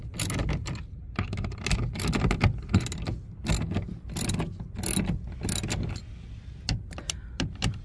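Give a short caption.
Hand ratchet wrench with a 10 mm socket clicking in quick runs with short pauses as it is swung back and forth, loosening the bolts that hold a car's window regulator motor.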